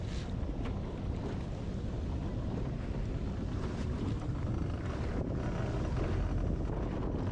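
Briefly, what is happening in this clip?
Wind buffeting the microphone, with water moving against the boat.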